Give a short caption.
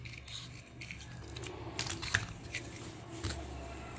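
Light clicks, taps and rattles of small plastic toy parts and wires being handled and fitted together.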